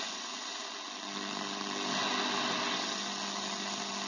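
Tesla Kankán valve radio tuned off-station on the long-wave band: a steady hiss of static from its speaker, with a low hum underneath.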